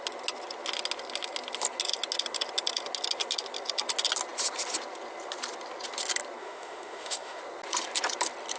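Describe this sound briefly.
Irregular metallic clinks, taps and short clattering scrapes of hand tools and metal chainsaw parts being handled during reassembly of a Poulan Super 31 chainsaw.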